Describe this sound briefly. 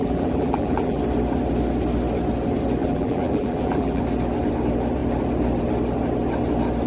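Paper towel rubbed briskly back and forth over a spruce-pine-fir board, scrubbing off a price sticker and its residue.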